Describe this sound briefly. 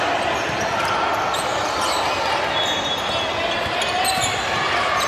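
Basketball game sound in a gym: a steady wash of crowd noise and voices, with a basketball bouncing and a few short high squeaks.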